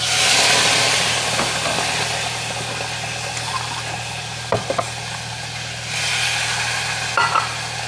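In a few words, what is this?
sizzling rice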